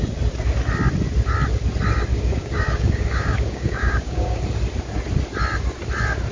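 Crows cawing: a run of about six short, harsh calls roughly two a second, a pause, then three more. Under them runs a low wind rumble on the microphone.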